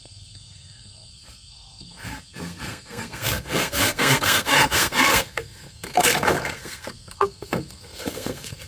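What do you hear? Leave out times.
Steady high insect drone.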